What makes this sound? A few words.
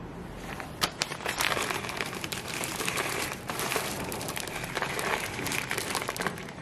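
plastic bag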